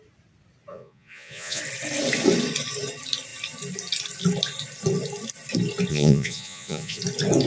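Water running from a chrome bathroom sink tap into a ceramic basin, splashing over a hand and toothbrush being rinsed under the stream. The flow starts about a second in and stops suddenly near the end as the tap is turned off.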